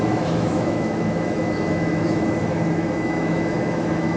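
A steady mechanical hum with a low drone, unchanging throughout.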